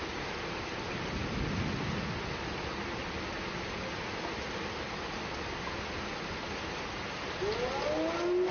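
Steady rain falling on the lawn and street. Near the end an outdoor tornado warning siren starts winding up, rising in pitch as it gets louder.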